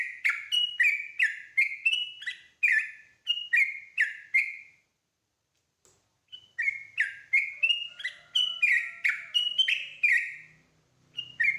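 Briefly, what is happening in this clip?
Yellow-vented bulbul (trucukan) singing loud and clear: fast, unbroken runs of short repeated notes.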